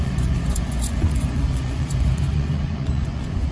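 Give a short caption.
An engine idling steadily in the background, with scattered light clicks and taps over it.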